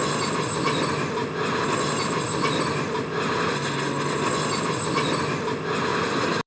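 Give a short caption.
Shantui crawler bulldozer working rock: the diesel engine running steadily under load while its steel tracks clank and squeal.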